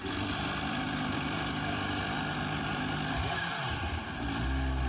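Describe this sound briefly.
Recorded engine and exhaust sound of a Kawasaki Z H2's supercharged inline-four, played through loudspeakers.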